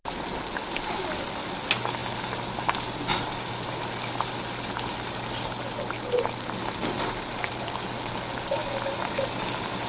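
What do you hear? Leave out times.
Pot of water with sassafras root pieces at a rolling boil on an electric stove.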